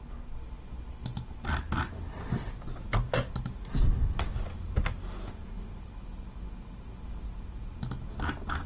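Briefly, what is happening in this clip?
Computer mouse and keyboard clicks, scattered singly and in quick clusters of two or three.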